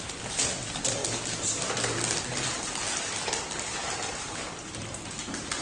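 Newspaper rustling and crackling as a rolled sheaf is handled, giving a continuous crackle of small paper clicks.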